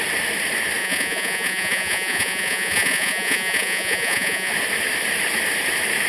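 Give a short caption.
Small waterfall cascading over rocks in a mountain stream: a steady, unbroken rush of water.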